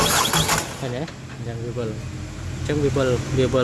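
A man talking in short phrases over a steady low hum, with a brief loud rush of noise in the first second.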